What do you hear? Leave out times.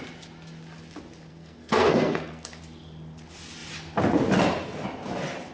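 Plastic rear bumper cover of a Mitsubishi Verada being wrenched off the car: a series of sharp cracks and knocks as its retaining clips and tabs pop free.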